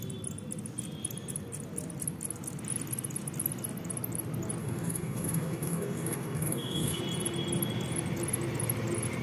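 Two small brushed DC motors spinning the propeller of a homemade ice-cream-stick helicopter, a steady whirring. A fast, regular high-pitched ticking, about three to four a second, runs alongside.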